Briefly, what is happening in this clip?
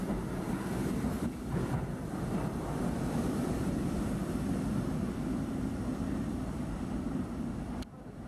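R68 subway train pulling out of the station.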